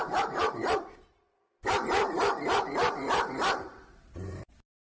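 A dog barking rapidly, about five barks a second, in two runs of nearly two seconds each with a short pause between them; a brief, shorter sound follows.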